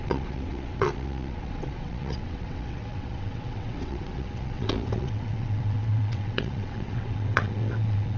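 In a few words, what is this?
handling noise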